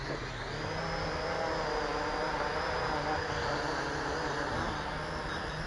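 Small quadcopter drone's electric motors and propellers running, a steady whine that rises in pitch and level about a second in and then holds. Its sound is gentle and reasonable, not harsh.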